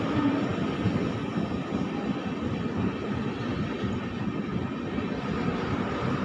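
Express train's passenger coaches rolling past close by at speed: a steady, loud noise of wheels running on the rails.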